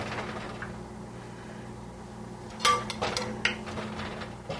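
A serving utensil clinking and tapping against a glass baking dish and plate as roasted vegetables are dished up. One sharp ringing clink comes about three seconds in, then a few softer taps, over a faint steady hum.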